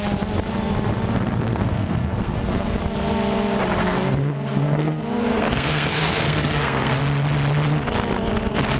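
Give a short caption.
DJI Phantom 2 quadcopter's electric motors and propellers humming in flight, heard from the onboard camera, several close pitches stepping up and down as the motors change speed.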